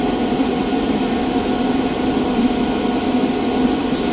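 Steady hum of running shop machinery, holding a few constant tones without change.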